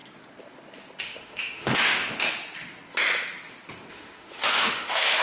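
Toy foam-dart blaster fired about six times at irregular intervals, each shot a short sharp burst. One shot about one and a half seconds in comes with a low thud.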